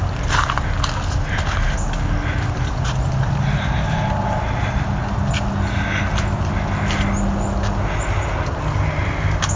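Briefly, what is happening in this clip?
Irregular crunching and crackling of ice, many sharp clicks at uneven spacing, over a low steady rumble.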